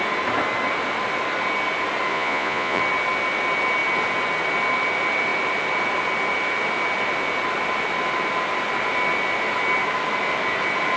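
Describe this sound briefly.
Steady machine drone with a constant high whine and a rushing noise underneath, the running equipment of a fish-hatchery tank hall.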